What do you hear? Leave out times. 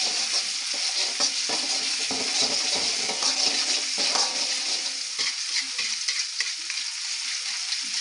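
Minced garlic sizzling steadily in hot oil in a wok, while a metal spatula stirs it, scraping and tapping against the pan.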